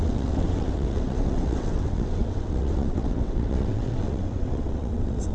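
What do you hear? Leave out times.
Honda CBR650F inline-four engine running steadily under way, with wind rush on the microphone, as the bike slows from road speed.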